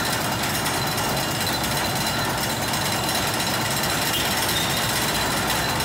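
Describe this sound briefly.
Concrete mixer with a built-in hoist winch running loud and steady while it hauls the material bucket up the lift tower.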